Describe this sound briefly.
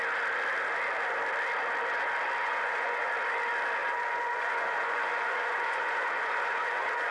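HR2510 radio's speaker receiving on 27.085 MHz: a steady loud hiss of band noise with several whistling carrier tones and garbled, overlapping voices of other stations.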